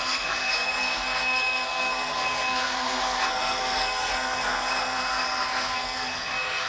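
Handheld electric blower running steadily, blow-drying a dog's wet coat: a constant motor whine over a rush of air.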